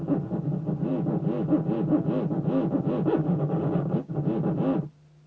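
Open Theremin V3 played through a 2-watt tube amplifier: a low pitch with fast, wide vibrato, wavering up and down about five times a second. It cuts off about four and a half seconds in, and a brief blip of tone sounds near the end.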